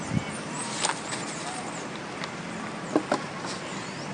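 A few soft clicks and rustles of gear being handled in a fabric organizer pouch, with faint high bird chirps in the background.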